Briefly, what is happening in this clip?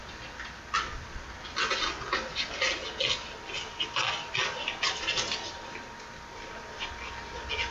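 Paper and craft pieces being handled on a work table.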